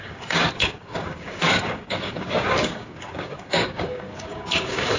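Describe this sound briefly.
Hand-eating sounds: fingers mixing rice and curry against metal plates, with irregular clicks and smacks of chewing.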